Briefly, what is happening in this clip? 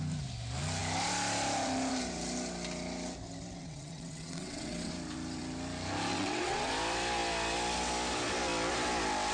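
V8 engine of a Formula Offroad buggy revving hard under full throttle as it climbs a steep sand slope, its pitch swinging up and down again and again.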